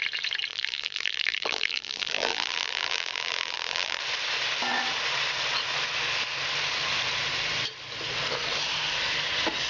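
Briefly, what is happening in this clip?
Sliced onions frying in hot oil in a metal pot, sizzling steadily, with a steel spoon scraping and clicking against the pot as they are stirred.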